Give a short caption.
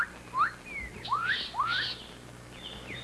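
Assobia-cachorro ('dog-whistler') birds calling.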